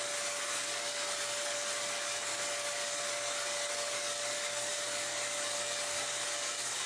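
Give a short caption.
Dyson canister vacuum cleaner running steadily, with a single steady whine over the rushing hiss of air as the hose nozzle is drawn over a dog's coat.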